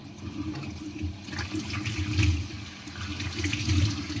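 Water running from a kitchen tap into a sink, an uneven splashing hiss that gets stronger about one and a half seconds in.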